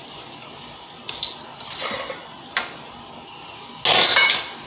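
Kitchen utensils and dishes handled out of sight: a few faint clicks and knocks, then a short louder clatter about four seconds in.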